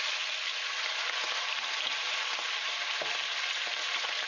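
Pieces of boiled meat frying in hot oil in an enamelled pot: a steady sizzle, with a few faint knocks.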